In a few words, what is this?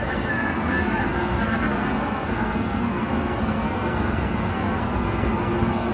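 train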